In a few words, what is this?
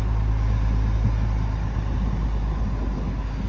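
wheel loader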